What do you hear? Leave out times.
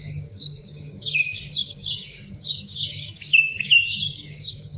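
Small birds chirping and twittering in quick, repeated high calls over a low steady hum.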